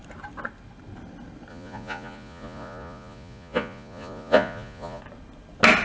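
Plastic clicks and knocks as a wifi chrono-thermostat is pressed onto its wall mounting plate, hooked on at the top and snapped in at the bottom. Light handling noise with a few sharp clicks in the second half, the last one the loudest.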